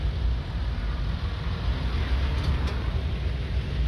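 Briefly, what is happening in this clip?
Steady low engine rumble heard from inside a bus that rolls to a halt and idles.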